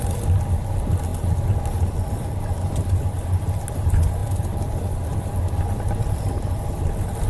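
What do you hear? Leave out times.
Steady low rumble of wind on the microphone and tyre noise of a bicycle rolling on a paved trail.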